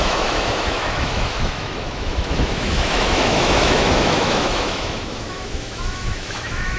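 Ocean surf breaking and washing up a sandy beach, swelling about two and a half to three and a half seconds in, with strong wind buffeting the microphone.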